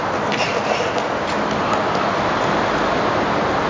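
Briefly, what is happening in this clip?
Skateboard wheels rolling steadily over rough pavement, with a few sharp clicks scattered through.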